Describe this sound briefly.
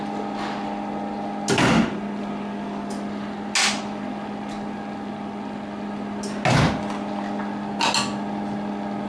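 PS-450 automatic impulse sealer humming steadily while it runs.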